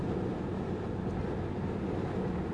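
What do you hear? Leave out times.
In-cabin sound of a 1990 Mercedes-Benz 300D 2.5 cruising on the highway at about 60 mph. The five-cylinder turbodiesel drones steadily under road and wind noise.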